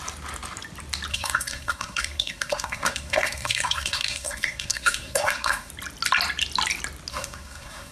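A hand swishes through water in a basin to dissolve green foot-bath salt. It makes a busy run of small splashes and drips that is thickest in the middle and tapers off over the last couple of seconds.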